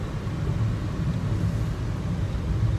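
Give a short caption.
Steady low engine and road rumble heard inside a moving car's cabin.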